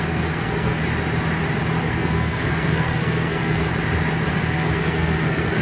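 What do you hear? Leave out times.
Ship's engine running at a steady speed: an even low hum with several held tones, getting slightly louder over time.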